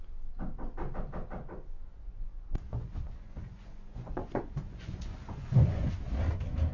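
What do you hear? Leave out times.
A run of knocks and clatters from people moving about a dining table.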